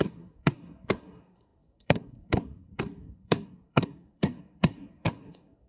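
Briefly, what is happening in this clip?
Steel-handled hammer driving nails through wire stucco netting into the wall.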